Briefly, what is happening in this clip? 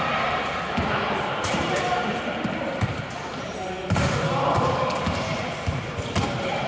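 Volleyballs being hit and bouncing on a hard court floor: repeated sharp slaps and thuds at irregular intervals, over indistinct voices of players.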